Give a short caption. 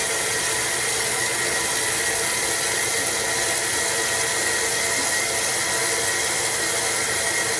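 1966 Philco Flex-A-Wash washing machine filling its tub, with water pouring in as a loud, steady hiss.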